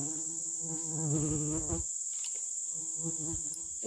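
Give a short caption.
Insects droning steadily at a high pitch.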